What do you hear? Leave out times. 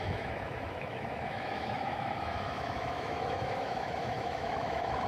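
Sawangan, the bamboo hummers on Javanese kites flying overhead, droning together: one steady humming tone over a rough hiss. Wind buffets the microphone underneath.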